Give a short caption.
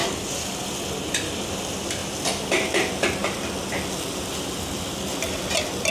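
Egg-and-meat murtabak filling sizzling on a hot flat griddle as it is poured from a steel mug.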